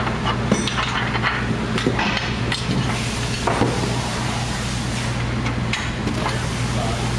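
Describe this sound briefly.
Aluminium platform parts clinking and knocking as they are handled and fitted together.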